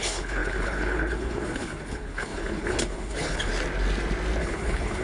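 Steady low rumble of a car's engine and road noise heard from inside the car, with one sharp click about three seconds in.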